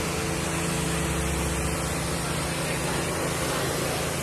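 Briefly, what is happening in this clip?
AiPower high-pressure washer running steadily: the pump motor's hum under the loud, even hiss of the water jet spraying onto a scooter's panels and wheel.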